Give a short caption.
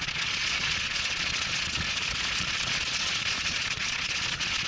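Cruiser motorcycle under way: steady wind rush over the microphone with the engine's low rumble underneath.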